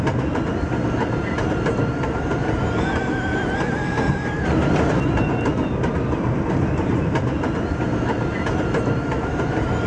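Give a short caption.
New York City subway 7 train running at speed on elevated track.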